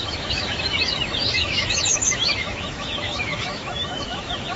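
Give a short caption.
Many small birds chirping at once: a dense, continuous stream of quick, high overlapping chirps.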